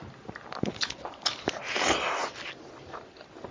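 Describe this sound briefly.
Close-up mouth sounds of a person chewing boiled pork stomach and intestine with rice.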